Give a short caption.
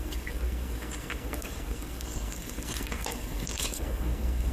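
Hands tearing soft naan and scooping thick curry gravy with it: soft tearing and squishing with a few light clicks, over a steady low hum.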